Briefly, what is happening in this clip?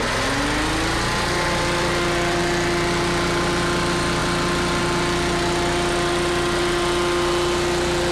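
Gasoline engine running a Penagos PP-600R grass chopper.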